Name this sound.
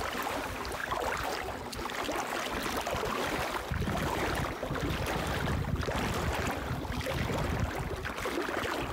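lake waves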